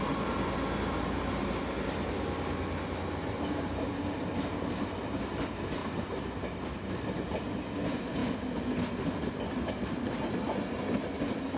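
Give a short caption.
Diesel locomotive of the Italian State Railways (FS) hauling a passenger train.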